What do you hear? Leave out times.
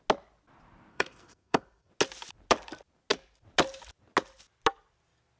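Hand-forged tomahawk, made from a ball peen hammer, chopping into a dry, dead tree trunk.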